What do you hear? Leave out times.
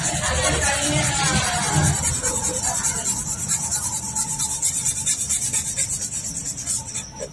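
Orange crayon rubbed on drawing paper in rapid back-and-forth strokes, shading in a coloured area.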